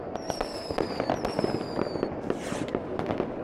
Moabit, Berlin, Germany - Silvester 2012
The bridge was filled with people who gathered together to start their firework to greet the new year 2013. To protect the recording device 'H1' from wind and very loud explosions i had to wrap it in felt. So, sound my be damped a little (more).
31 December 2012, 23:57